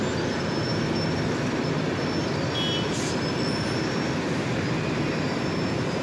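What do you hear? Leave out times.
Wirtgen cold milling machine running as it mills the road: a loud, steady diesel drone over dense grinding noise.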